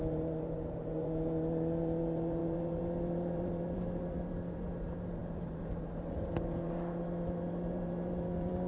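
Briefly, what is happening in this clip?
Suzuki GSR750's inline-four engine running at a steady cruise under the rider.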